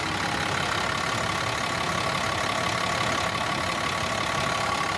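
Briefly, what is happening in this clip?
International DT466 7.6-litre inline-six diesel engine of a 2003 International 7400 dump truck idling steadily.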